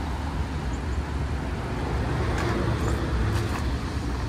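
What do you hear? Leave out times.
Outdoor unit of a 5-ton Ruud heat pump running steadily with a humming tone.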